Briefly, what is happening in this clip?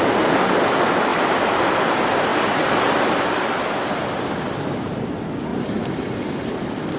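Ocean surf.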